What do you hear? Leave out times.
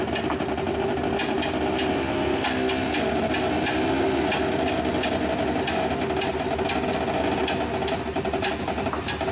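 Truck engine idling steadily.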